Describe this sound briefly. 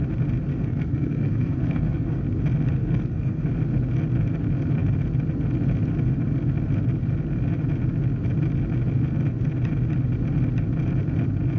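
Jet airliner cabin noise during the climb after takeoff: the engines and rushing air make a steady, loud, low rumble with a faint high hum above it, heard from inside the cabin.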